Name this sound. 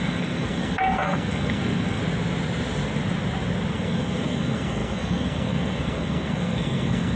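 metal tools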